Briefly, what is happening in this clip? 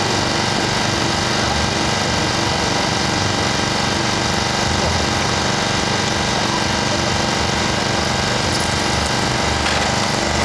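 A small engine running steadily at constant speed, with a quick low pulsing.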